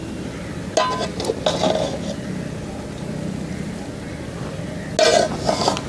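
Metal serving spoon clinking and scraping against a metal pot and steel platter while rice is scooped out and served. Two sharp, ringing clinks, about half a second in and again near the end, each followed by a few lighter taps.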